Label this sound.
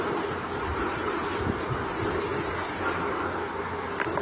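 insect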